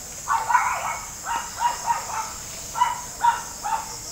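A dog barking repeatedly, short barks about two a second, over a steady high chirring of insects.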